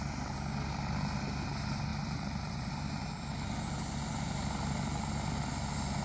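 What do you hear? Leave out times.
Medical helicopter running on the ground with its main rotor turning: a loud, steady engine and rotor-blade chop.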